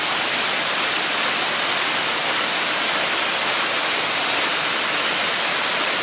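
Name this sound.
waterfall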